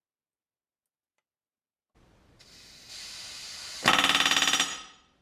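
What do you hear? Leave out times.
Pneumatic rivet gun back-riveting a practice rivet against a steel back-riveting plate.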